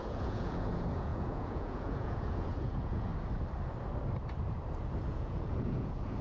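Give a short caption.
Wind buffeting the microphone over surf washing and breaking against the rock jetty, with a steady low rumble and a hiss from the wash.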